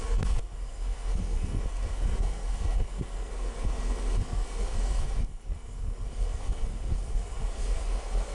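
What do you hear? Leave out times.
Wind blowing over the microphone high above the open sea, a steady low rumble and rushing.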